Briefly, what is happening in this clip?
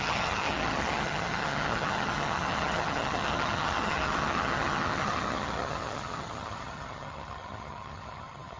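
Keikyu 1000-series stainless-steel electric train passing close by, its wheels running on the rails.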